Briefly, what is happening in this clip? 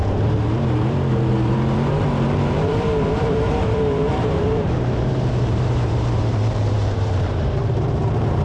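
Dirt late model race car's V8 engine at racing speed, heard from inside the cockpit.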